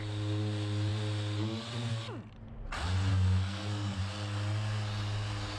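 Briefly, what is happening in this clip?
Handheld palm sander running against a cured fiberglass patch, sanding it smooth.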